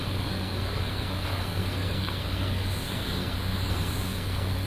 Minsheng Rd., Yuli Township - The town in the morning
The town in the morning, Morning streets, Traffic Sound, In front of the convenience store
Hualien County, Taiwan, 9 October 2014